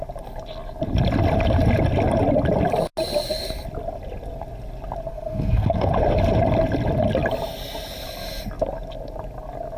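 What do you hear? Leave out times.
Diver breathing underwater through a regulator.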